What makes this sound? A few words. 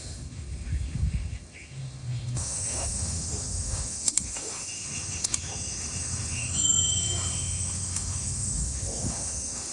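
insect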